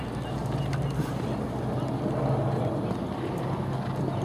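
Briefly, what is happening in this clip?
Indistinct voices over a steady low hum.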